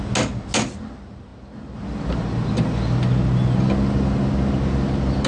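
Hammer striking a steel padlock on a truck's storage box to break it open: two sharp metal blows about half a second apart, then three quicker blows near the end. A vehicle engine runs steadily underneath, growing louder from about one and a half seconds in.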